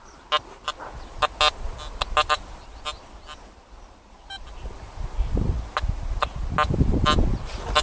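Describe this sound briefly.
Metal detector giving short, repeated beeps as its coil is swept over the ground, signalling a buried metal target that reads as iron.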